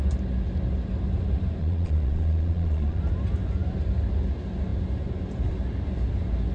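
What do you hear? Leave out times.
Cabin noise in an Embraer E190 rolling out and taxiing after landing: a steady low rumble from the wing-mounted GE CF34 turbofans and the landing gear rolling on the pavement.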